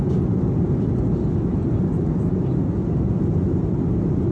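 Jet airliner cabin noise: the steady low rumble of the engines and airflow heard from inside the passenger cabin.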